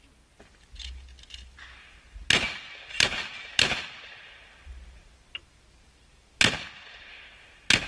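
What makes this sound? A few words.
shotgun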